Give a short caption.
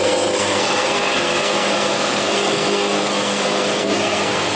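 Wood-Mizer LT70 Wide band sawmill running a cut through a walnut cant.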